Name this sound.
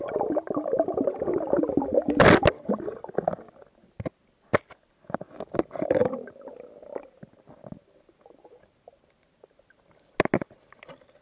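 water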